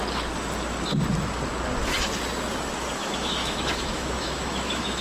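Open-air river ambience: a steady low rumble under a hiss. A rapid, high ticking trill from an animal fades out shortly after the start and starts again near the end. There is a short, sharp low knock about a second in.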